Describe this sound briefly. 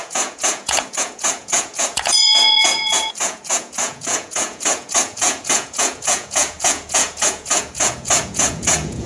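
Trigger spray bottle squirting water at a screen-printing screen in rapid, evenly spaced spritzes, washing out the unexposed emulsion to develop the stencil.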